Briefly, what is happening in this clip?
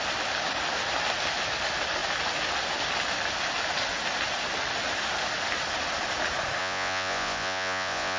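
Steady, even rushing noise of water, with a few faint ticks.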